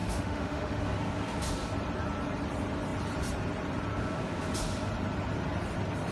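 Pulp egg tray production line running: a steady, loud machine hum. Five short hisses of air break in about every second and a half.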